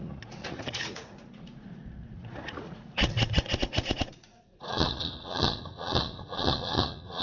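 Airsoft electric gun firing at close range: a rapid full-auto burst about three seconds in, then a run of evenly spaced shots, about three a second, with a ringing tone over them.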